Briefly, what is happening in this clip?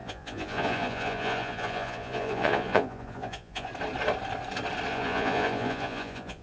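Electric motor turning the agitator blades inside a microwave pyrolysis reactor, a steady mechanical running with occasional clicks and knocks.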